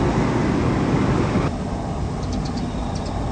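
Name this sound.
background noise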